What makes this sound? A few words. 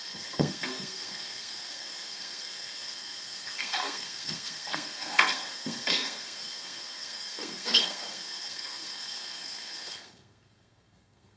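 hiss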